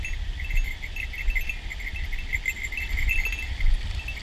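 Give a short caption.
A steady chorus of high-pitched, rapidly pulsing chirring from calling insects, swelling in bouts. Scattered short knocks and a low rumble run underneath.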